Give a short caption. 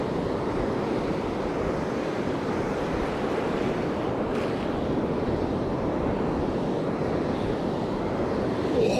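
Ocean surf and wind buffeting the microphone in a steady rush of noise.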